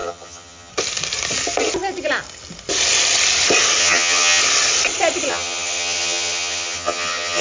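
Chopped tomatoes and dried chillies frying in hot oil in an aluminium pot, the sizzle starting about a second in and turning loud and steady from about three seconds on. A steel ladle stirs through it, with short scrapes and clicks against the pot.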